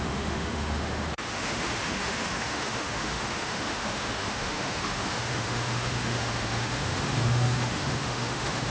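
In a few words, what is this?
traffic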